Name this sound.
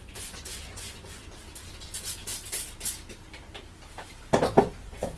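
spray bottle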